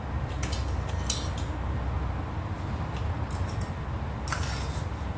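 Metal spoon scraping and clinking against a small stainless-steel bowl in several short strokes while food is scooped, over a steady low hum.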